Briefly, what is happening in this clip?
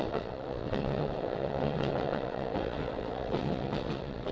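KiHa 40 diesel railcar running at speed, heard from inside the car: a steady low engine drone under the clicks of the wheels passing over rail joints.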